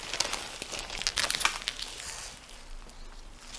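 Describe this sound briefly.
Plastic packaging crinkling and rustling in irregular crackles as a bubble-wrapped package is pulled out of a plastic courier mailer bag and handled, with two louder bursts of crinkling.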